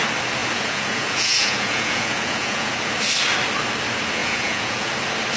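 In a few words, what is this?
breathing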